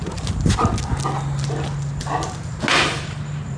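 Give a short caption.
Great Dane giving a few short woofs while bounding toward birds on the roof.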